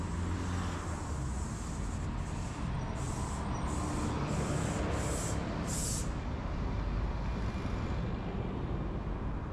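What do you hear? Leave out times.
Street traffic: vehicles running and passing by.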